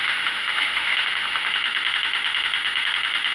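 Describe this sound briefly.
Schacht Sidekick spinning wheel running under steady treadling while yarn is plied.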